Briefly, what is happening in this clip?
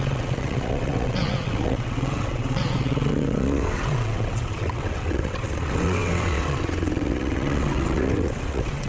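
Dirt bike engine revving up and down repeatedly as it is ridden off-road, the pitch rising and falling with the throttle.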